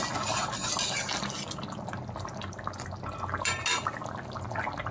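Flat metal spatula knocking and scraping against a metal kadai as chopped coriander is stirred into a simmering fish curry, with two louder clacks just before four seconds, over the soft steady hiss and bubbling of the curry.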